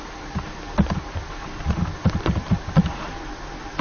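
Computer keyboard being typed on: irregular keystrokes in short runs with brief pauses between.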